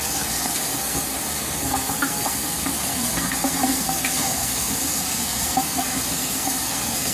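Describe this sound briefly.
A thin stream of tap water running from a kitchen faucet into a stainless steel sink: a steady splashing with small, irregular ticks scattered through it.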